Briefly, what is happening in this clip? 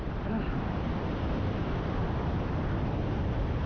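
Surf washing against the shore with wind rumbling on the microphone: a steady, even noise with no separate events.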